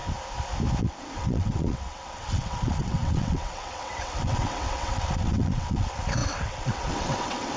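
Wind buffeting the microphone in irregular low rumbling gusts, over a faint steady hum.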